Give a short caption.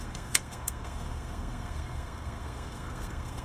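A screw-type brake caliper piston wind-back tool turned by hand against a rear brake caliper, giving a few light metallic clicks as it rotates, over a steady low hum.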